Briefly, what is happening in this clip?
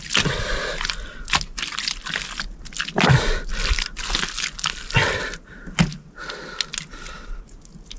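Wet mud being kneaded and pressed by hand on a mud-caked sack spread on the ground: many irregular sharp crackles, squelches and rustles.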